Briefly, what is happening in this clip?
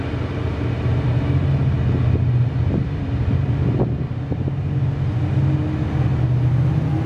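Israel Railways passenger coaches rolling past close by.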